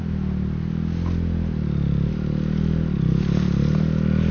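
Enduro dirt bike engines idling while the bikes stand stopped, a steady low engine drone that grows slightly louder about halfway through.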